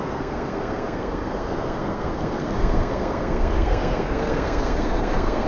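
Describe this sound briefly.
Wind buffeting the microphone over the steady wash of surf on a beach.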